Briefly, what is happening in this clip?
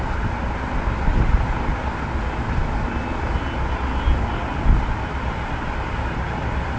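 Steady background noise with a low rumble, unchanging throughout and with no distinct events.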